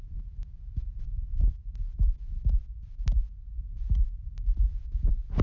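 Handling noise on a phone's microphone: a steady low rumble, with about ten irregular thumps and knocks from about one and a half seconds in, cutting off suddenly near the end.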